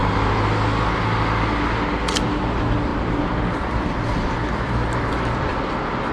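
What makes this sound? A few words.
traffic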